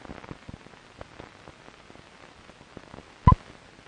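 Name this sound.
soundtrack noise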